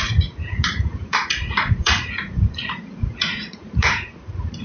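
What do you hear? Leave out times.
Spoons and forks clinking and scraping on dinner plates as two people eat, a string of irregular short clicks.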